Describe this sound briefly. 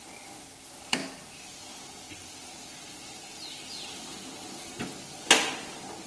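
Metal spoon clinking and scraping against a metal pot while stirring instant noodles in boiling water, over a steady bubbling hiss. Sharp knocks come at uneven intervals.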